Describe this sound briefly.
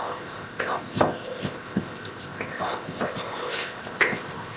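Wooden spatula stirring and scraping a thick masala paste around a non-stick kadai, irregular scrapes and taps over a steady low sizzle. The paste is being fried down with a little water until the oil separates.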